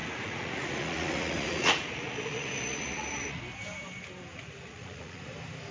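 Steady background noise with faint voices, broken by a single sharp click about one and a half seconds in.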